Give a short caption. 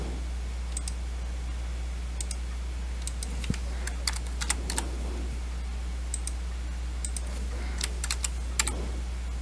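Scattered computer keystrokes and mouse clicks, some in quick little runs, over a steady low hum.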